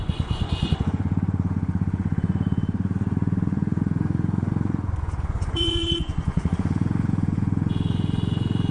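Royal Enfield Classic 350's single-cylinder engine running under way, its exhaust a steady stream of rapid pulses that eases off briefly a little past halfway. A short horn blast sounds about five and a half seconds in.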